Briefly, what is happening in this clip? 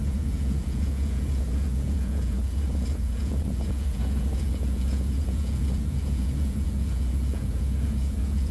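Steady low drone of a harbour ferry's engines while under way, an even rumble that holds without change.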